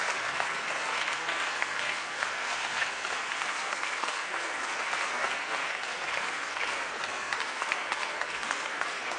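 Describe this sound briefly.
A large audience applauding steadily in a dense, sustained ovation.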